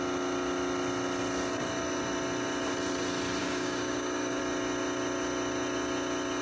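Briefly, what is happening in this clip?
Pressure washer's motor and pump running steadily as the wand sprays water at the car's wheels.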